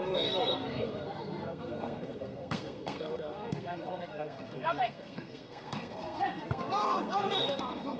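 Voices of players and onlookers talking and calling out around an outdoor volleyball court, with a few sharp smacks of the volleyball being struck during a rally.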